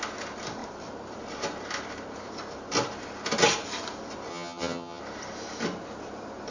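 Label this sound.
chisel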